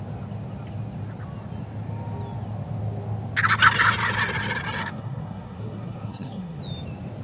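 A wild turkey gobbler gobbling once near the middle, a loud rapid rattling call lasting about a second and a half. Under it runs a steady low rumble, with a few faint high chirps.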